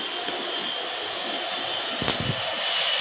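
Steady whir of a mechanical punch press's running motor and flywheel, with a single thump about two seconds in.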